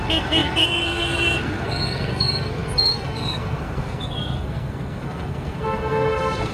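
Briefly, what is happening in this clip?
Busy street traffic.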